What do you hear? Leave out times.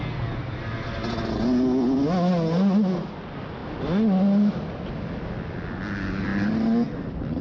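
Motocross bike engine being ridden hard, revving up and dropping back again and again as the throttle is opened and closed.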